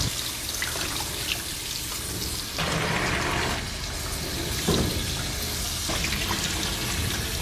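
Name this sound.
shower sprayer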